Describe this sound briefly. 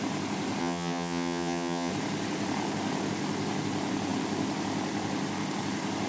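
The twin Pratt & Whitney R-1830-90 Twin Wasp fourteen-cylinder radial engines of a Douglas DC-3 Dakota (C-47B), both running steadily on a ground run.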